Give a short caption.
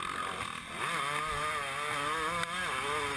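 Dirt bike engine heard from the rider's helmet camera.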